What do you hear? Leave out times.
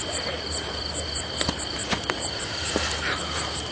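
Crickets and other insects calling.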